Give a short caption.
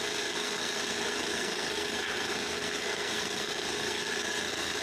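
KLD-4013 railroad-crossing warning bell ringing steadily while the crossing is closed, with a few short clicks scattered through.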